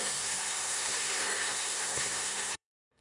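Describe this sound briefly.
Angle grinder cutting through a corrugated metal roofing sheet.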